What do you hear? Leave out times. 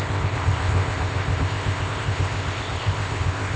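Forest ambience: a steady low rumble under an even hiss of wind-blown foliage.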